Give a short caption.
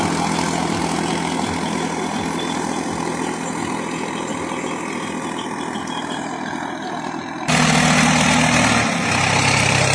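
Swaraj 960 FE tractor's diesel engine running steadily under load while it pulls a harrow.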